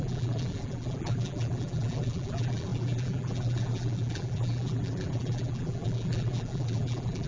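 An engine running steadily: a constant low hum with a light, irregular patter of clicks over it.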